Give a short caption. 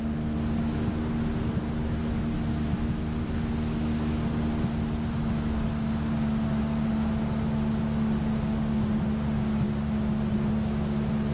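Jet ski engine running at speed, over the rush of water and spray with wind on the microphone.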